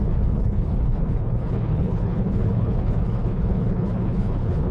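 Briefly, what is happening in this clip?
Scania P410 truck's diesel engine and road noise heard from inside the cab while driving, a steady low drone.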